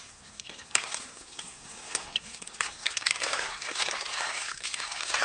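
Hands splashing and squelching in shallow muddy water, with irregular wet slaps and spatters that come thicker and louder in the second half.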